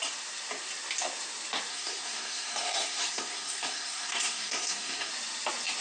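Metal kitchen tongs clicking and tapping in a plastic measuring cup while coating a cookie in pancake batter: about ten irregular sharp clicks, the loudest about three and four seconds in. A faint steady hiss of oil frying sits underneath.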